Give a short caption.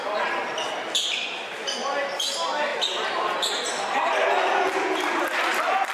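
Basketball being dribbled and bouncing on a hardwood gym floor during play, with players' and spectators' voices echoing in a large gym.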